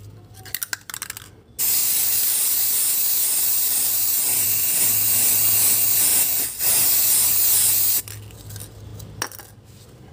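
Aerosol can of enamel spray paint spraying in one long, loud hiss of about six seconds, starting about one and a half seconds in with a brief break near the end. A few light clicks come before it.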